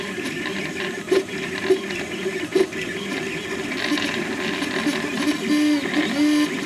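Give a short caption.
Home-built RepRap Prusa i3 3D printer printing: its stepper motors buzz and whine in shifting tones as the print head and bed move, over the steady noise of its cooling fans.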